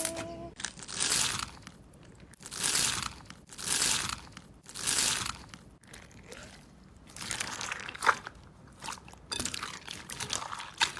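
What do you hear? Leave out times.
Slime being kneaded and poked by hand.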